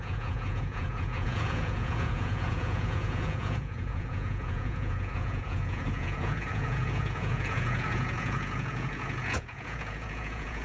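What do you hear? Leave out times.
7.3 IDI V8 diesel engine idling steadily just after a very cold start.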